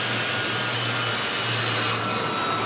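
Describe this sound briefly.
Urschel Comitrol 2100 food processor running on test: its electric impeller and feed motors give a steady hum with several high, even whining tones over it.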